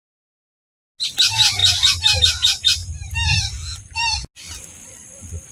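Betet parakeets calling: a fast run of loud, harsh, repeated high-pitched calls starting about a second in, then looser calls. After a brief break past the middle, a steady high-pitched hiss takes over with a few faint chirps.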